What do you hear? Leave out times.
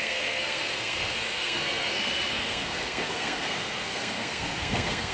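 Running noise inside a Meitetsu 5000 series electric train car.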